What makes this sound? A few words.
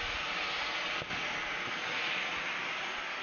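fountain firework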